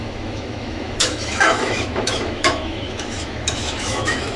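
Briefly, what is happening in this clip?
A metal spatula scraping and clinking irregularly against a blackened karahi as a curry of eggplant, potato and chillies is stirred, over a steady sizzle from the pan.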